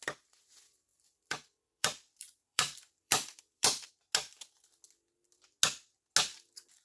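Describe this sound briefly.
Bamboo being chopped with a blade.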